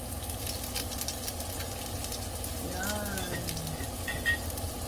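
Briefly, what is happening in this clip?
Onion chunks sizzling in oil in a stainless steel pot.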